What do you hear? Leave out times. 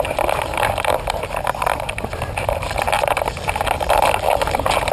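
Handling noise from a camera strapped to a dog's harness as the dog climbs a sandy trail: irregular scraping, rubbing and knocking of the mount, with the dog's paws on loose dirt.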